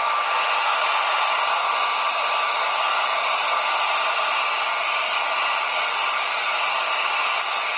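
Electric heat gun running steadily, blowing hot air: an even rush of air with a thin, steady high whine over it.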